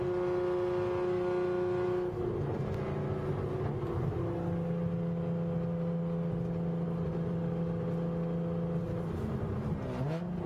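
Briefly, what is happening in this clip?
Nissan 350Z's 3.5-litre V6 heard from inside the cabin under way.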